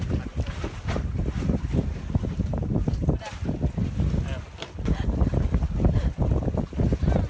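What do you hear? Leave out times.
Strong wind buffeting the microphone: a heavy, uneven rumble that gusts up and down.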